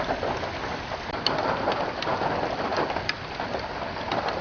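Rain falling steadily, with many small sharp ticks of individual drops striking a surface.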